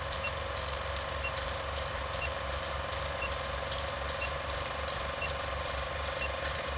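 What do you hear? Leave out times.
Old film projector clatter.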